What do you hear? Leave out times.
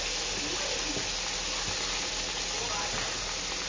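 Oyster mushroom pieces sizzling in hot melted butter in a frying pan as they are laid in by hand: a steady high hiss with a few faint ticks.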